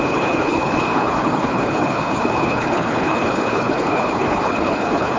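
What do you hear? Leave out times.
Steady outdoor background hiss.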